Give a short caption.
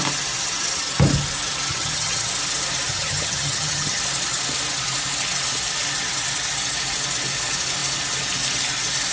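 Tap water running steadily from a bathroom faucet into a sink.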